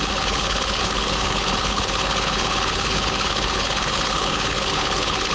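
A low, steady mechanical whirr with a faint fast rattle and a thin steady hum running through it, unchanging throughout.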